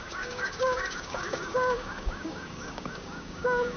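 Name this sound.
birds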